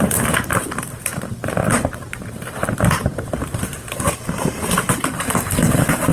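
A box of candlepin bowling balls being handled and pried at in an attempt to open it. Its packaging crackles and clicks irregularly, with a sharper knock about one and a half seconds in, and the box does not come open.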